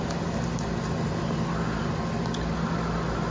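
Steady low background hum of the room, with a few faint ticks.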